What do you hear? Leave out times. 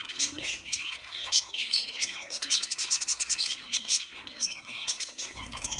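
A flock of budgerigars chattering all at once: a dense, continuous stream of rapid chirps, warbles and squawks from many birds.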